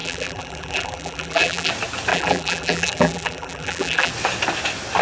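Irregular small clicks and light knocks, with one sharp click about one and a half seconds in and a duller knock about three seconds in.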